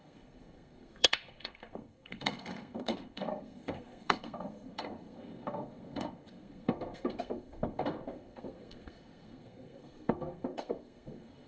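A hard pool break: the cue strikes the cue ball with a sharp crack about a second in, and it smashes into the rack of English eight-ball balls. A long run of clicks and knocks follows as the red and yellow balls collide with each other and rebound off the cushions, thinning out near the end.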